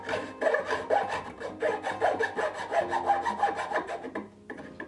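Thin safe-edge file rasping back and forth in quick, short strokes against the wooden body of a transitional plane, opening up the mouth so the blade will fit through.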